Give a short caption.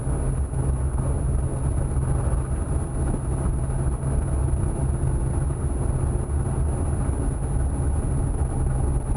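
A car's engine and road noise heard from inside the cabin while driving slowly along a street: a steady low drone, with a constant high-pitched whine over it.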